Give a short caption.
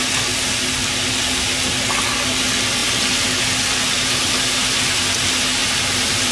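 Thin-sliced pork belly frying in a pan, a steady sizzle as its fat renders out.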